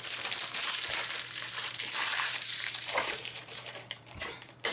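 Thin clear plastic bag crinkling and crackling as hands work it open to free a small vinyl figure. The crackle is dense and continuous at first, then thins into a few separate crackles near the end.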